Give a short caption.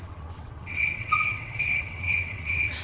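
Cricket chirping.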